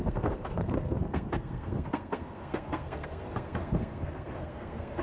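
Steam train carriage running along the line, heard from inside: a steady low rumble of wheels on rail with irregular sharp clicks and knocks from the track and couplings.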